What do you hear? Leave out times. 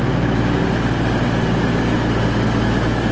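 East Midlands Trains Class 222 Meridian diesel-electric multiple unit's underfloor diesel engines running with a steady deep hum as the train moves along the platform.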